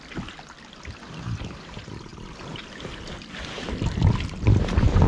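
Steady rush of flowing river water, with scattered footsteps on the trail that grow louder in the last second or so.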